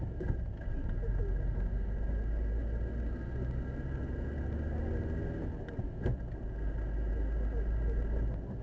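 A car driving, heard from inside the cabin through a dashboard camera: a steady low engine and road rumble that grows louder about half a second in and eases near the end, with a couple of short sharp clicks.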